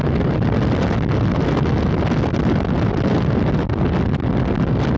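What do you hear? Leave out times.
Heavy wind buffeting on the microphone of a camera held out on a motorcycle at road speed: a loud, steady, low rush of noise.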